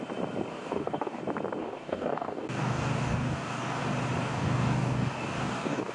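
Vehicle noise with a rough crackle of wind on the microphone. About three seconds in, this changes to a steady low engine hum with a few even overtones, which weakens after about five seconds.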